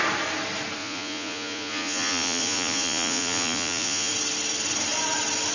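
CNC lathe running under coolant as it machines a small metal handle knob: a noisy rush near the start, then the machine runs steadily. About two seconds in, a steady high whine joins, in keeping with the spindle running up.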